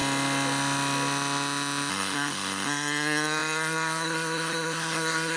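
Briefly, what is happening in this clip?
Portable fire-pump engine running hard at high revs, pumping water through the attack hoses.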